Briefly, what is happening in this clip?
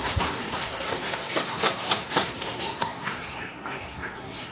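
Wire whisk stirring wet gram-flour (besan) batter in a stainless-steel bowl.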